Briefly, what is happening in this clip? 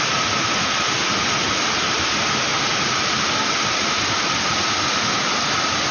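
Waterfall pouring into a rock pool: a steady, even rush of water.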